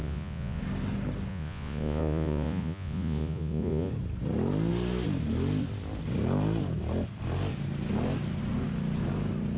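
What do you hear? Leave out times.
ATV engines revving up and down over and over while churning through deep muddy water, with water and mud splashing.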